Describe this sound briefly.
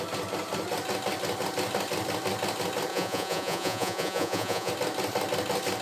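CNY E960 computerized embroidery machine stitching a design.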